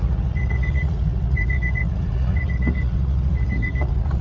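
2003 Nissan Altima's warning chime sounding in groups of four quick beeps, about once a second, starting about half a second in: the reminder that the key is still in the ignition with the door open. Under it runs a steady low rumble.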